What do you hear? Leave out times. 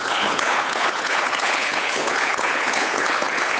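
Audience applauding.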